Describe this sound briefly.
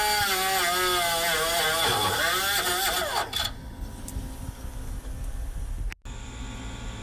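Handheld electric power tool motor whining.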